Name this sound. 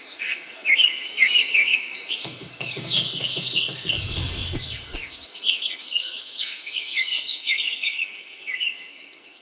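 birds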